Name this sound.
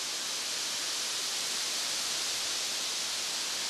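wind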